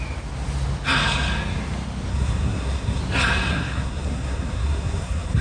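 A man breathing out forcefully through the mouth three times, about every two seconds, each a short breathy rush: release breaths in a qigong tension-release exercise.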